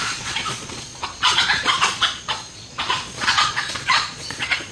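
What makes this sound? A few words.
junglefowl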